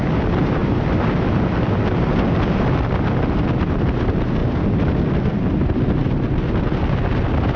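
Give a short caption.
Wind noise on the microphone of a motorcycle riding at highway speed, over the steady running of the Yamaha MT15's 155 cc single-cylinder engine.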